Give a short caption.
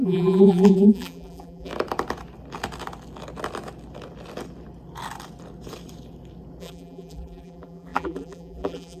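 Close-miked chewing of a crunchy lettuce salad, with sharp crisp crunches and mouth sounds scattered throughout.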